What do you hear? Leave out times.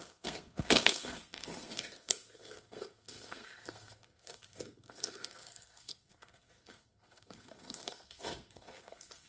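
Hands squeezing and pressing a large mass of thick slime, trapped air crackling and popping through it in bursts with quiet pauses between.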